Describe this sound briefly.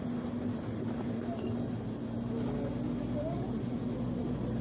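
Indistinct voices murmuring in the background over a steady low drone.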